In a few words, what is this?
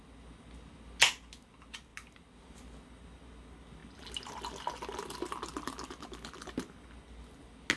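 beer can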